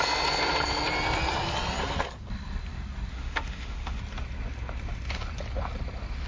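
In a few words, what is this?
drill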